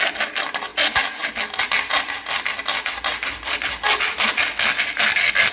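Flat hand file rasping back and forth along the edge of a rectangular cutout in a plastic switch-panel box clamped in a vise, in quick, regular strokes, enlarging the opening so the panel will fit.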